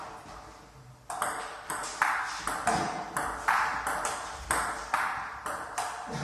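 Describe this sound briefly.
Table tennis rallies: balls clicking off the bats and bouncing on the tables in quick, irregular runs, with rallies going on at more than one table at once. Voices come in now and then.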